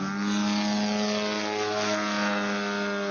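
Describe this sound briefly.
Twin-cylinder DA 120cc petrol engine and propeller of a large radio-controlled Extra 300 aerobatic model.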